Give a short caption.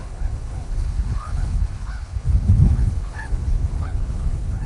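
Canada geese honking over and over as a flock comes in toward the decoys.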